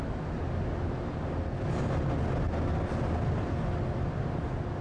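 Steady low rumble and hum of an underground metro station platform, with a few faint steady tones over it.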